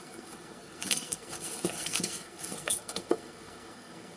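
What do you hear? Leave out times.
Small objects handled close to the microphone.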